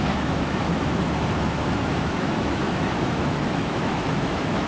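Steady rushing of a small woodland stream cascading over rocks.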